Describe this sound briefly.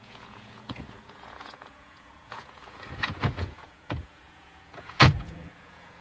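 Handling noise inside a car cabin: scattered clicks and knocks.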